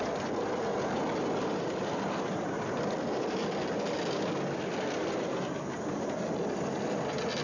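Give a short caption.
Miniature ride-on railway train rolling slowly past, its steel wheels rumbling steadily on the narrow-gauge track.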